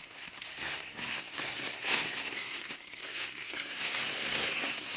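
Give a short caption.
Clear plastic wrapping and a plastic bag being crumpled and handled by hand: continuous crinkling and rustling with many irregular crackles.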